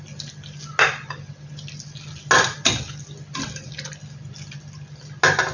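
Marinated meat pieces wet with oil and vinegar being tipped from a bowl into a stainless steel pot: a few short, faint wet plops and knocks, the clearest about two seconds in and again near the end.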